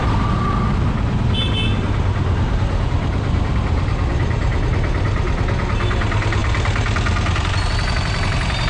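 Busy street traffic with auto-rickshaws, motorbikes and cars running close by under a steady low rumble. A short horn sounds about a second in, and an engine right alongside gives a fast, even rattle through the middle.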